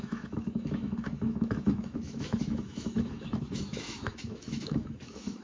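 Handmade toy washing machine washing a small towel: a steady low motor hum under irregular rattling and sloshing as the plastic-cup drum turns with water and the towel inside. It gets a little quieter at the very end.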